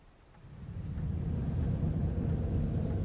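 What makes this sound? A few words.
rumble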